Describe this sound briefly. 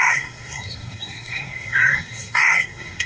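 Crows cawing.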